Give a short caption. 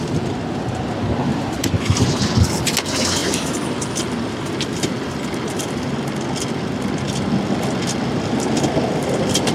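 Bicycle riding through city traffic, heard from a handlebar-mounted camera: a steady rush of road, wind and passing cars, with sharp rattles and clicks from the bike and mount jolting over the road surface.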